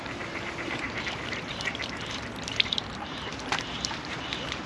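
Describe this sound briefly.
Ducks quacking over steady lakeside background noise.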